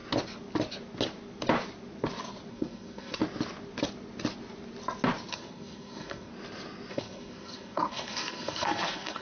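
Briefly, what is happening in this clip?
Wooden spoon stirring wet, loose bread dough in a stainless steel mixing bowl: irregular knocks and clacks as the spoon hits the bowl's side.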